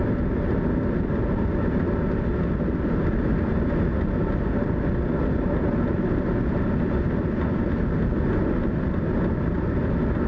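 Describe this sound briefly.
Inside the closed cockpit of the KillaJoule electric streamliner sidecar motorcycle, accelerating at full throttle toward 220 mph: a loud, steady rush and rumble, with no combustion engine note.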